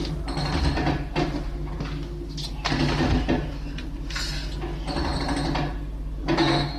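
JCB backhoe loader's diesel engine running steadily, with irregular clattering and crunching of brickwork as its bucket works against a broken brick wall; the loudest crashes come a little under three and a half seconds in and again about six and a half seconds in.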